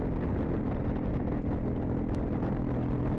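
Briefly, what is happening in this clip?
Motorcycle engine running at a steady pace while the bike is ridden, its note shifting a few times along the way.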